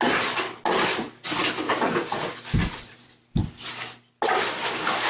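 A series of knocks, thumps and scuffs as a small footstool on casters is pulled across the carpet and set down, with one deeper thump near the middle.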